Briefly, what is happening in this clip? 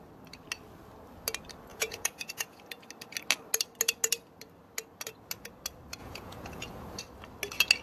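Metal utensil scraping and clinking inside a tin can of tomato paste as the paste is dug out.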